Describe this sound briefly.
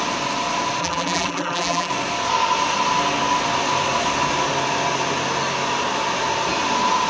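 A machine running steadily with an even, high-pitched whine over a constant rushing noise.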